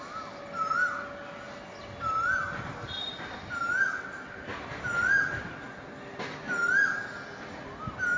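A bird calling over and over: a short whistled note that rises quickly and levels off, repeated about every one and a half seconds.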